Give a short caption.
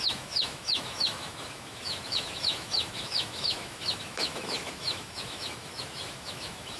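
A brood of chicks peeping.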